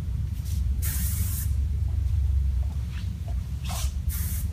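Aerosol hairspray can sprayed in several short hissing bursts, the longest about a second in, over a steady low room hum.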